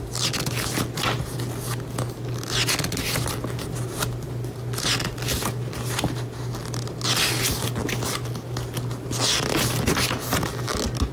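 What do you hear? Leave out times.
Pages of a CD album's lyric booklet being turned by hand.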